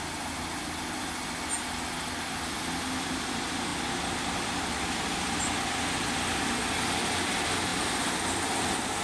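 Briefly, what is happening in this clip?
British Rail Class 150 Sprinter diesel multiple unit running with its underfloor diesel engines and wheels on the rails.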